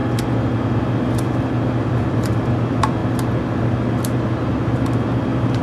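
A handful of faint, short clicks from a laptop hard drive and its ribbon-cable connector being handled and fitted together by hand, over a steady low hum.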